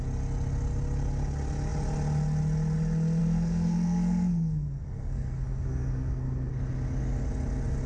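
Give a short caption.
Turbocharged Honda D16Z6 1.6-litre four-cylinder heard from inside the car while driving. It pulls hard through two gears.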